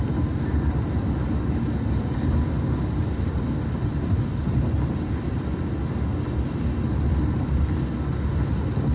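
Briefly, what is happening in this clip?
Car driving along the road: a steady low rumble of engine and road noise.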